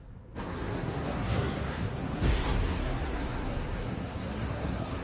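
Heavy sea waves crashing and rushing against a ship's hull. The noise comes in suddenly under half a second in and surges louder about two seconds in.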